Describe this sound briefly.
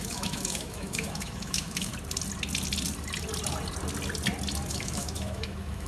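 Tap water running into a stainless steel sink as hands rinse something under the stream, with irregular splashing and dripping throughout.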